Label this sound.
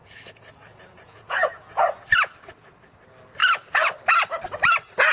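dog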